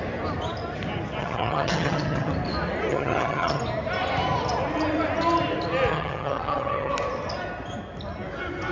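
Indoor volleyball rally: the ball is struck several times with sharp smacks that echo in a large gym, the loudest about one and a half and five and a half seconds in. Players call out and spectators talk throughout.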